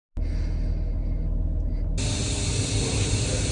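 Silence, then about half a second in a steady low hum of workshop background noise cuts in suddenly. About two seconds in, a hiss joins it.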